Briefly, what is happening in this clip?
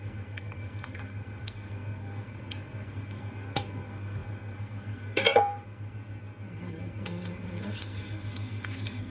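Metal wire whisk stirring a thick milky mixture in a metal pot, its wires clicking and scraping against the pot.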